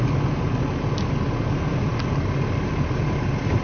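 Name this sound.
fire truck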